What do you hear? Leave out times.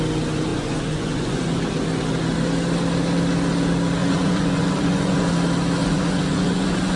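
Motorboat engine running steadily at towing speed.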